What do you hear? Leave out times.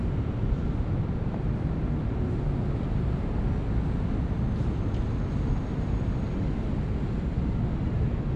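Steady city street noise: a continuous low traffic rumble over wet streets, with no distinct events standing out.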